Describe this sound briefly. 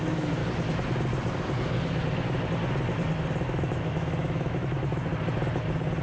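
Yamaha RD350's two-stroke parallel-twin engine running under way on the road, fitted with freshly installed CNC-machined cylinder heads. Its pitch holds fairly steady for long stretches.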